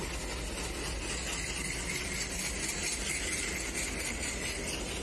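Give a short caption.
Twin WDG3A ALCO-design diesel locomotives running past close by with a heavy engine rumble.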